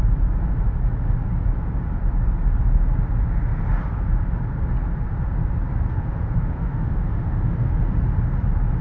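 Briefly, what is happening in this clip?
Steady road noise inside a moving car's cabin: a low tyre and engine rumble under the even hiss of the air conditioning.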